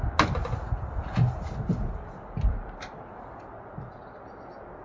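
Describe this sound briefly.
A horse's hooves as it is led to a horsebox: scattered steps on packed snow.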